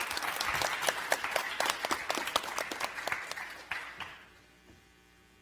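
Audience applauding, many hands clapping together, dying away about four and a half seconds in.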